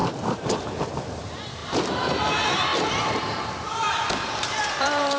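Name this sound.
tumbling track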